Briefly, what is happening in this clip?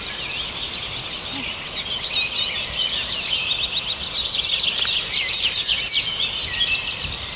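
Small birds singing in rapid trills: runs of quick, high, falling notes repeated in bursts.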